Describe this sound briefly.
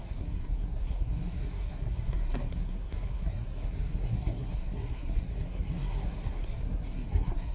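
Wind rushing over a GoPro on a moving vehicle, with steady low road rumble and scattered sharp ticks.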